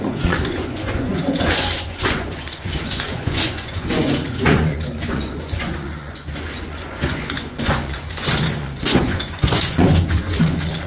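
Footsteps crunching and scuffing on the rocky floor of a mine tunnel, with irregular clicks and knocks from gear over a steady low hum.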